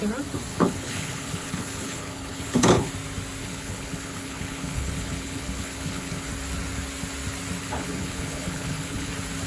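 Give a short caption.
Masala-coated chicken pieces sizzling in oil in a kadai while a spoon stirs them. Over the steady frying hiss.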